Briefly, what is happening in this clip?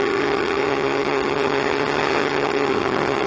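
FPV quadcopter's electric motors and propellers whining steadily in flight, heard from the camera on the quad's own frame. The pitch wavers slightly with throttle changes.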